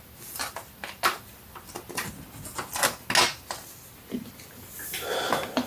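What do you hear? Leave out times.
Irregular clicks and knocks from hands working a fluid fill hose along a transmission case under a car, with some rustling.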